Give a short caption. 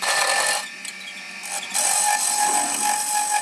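Wood lathe running with a steady motor hum while a hand-held turning chisel cuts a spinning wooden spindle: a rough scraping hiss with rapid chatter. The cutting breaks off briefly a few times when the tool lifts away.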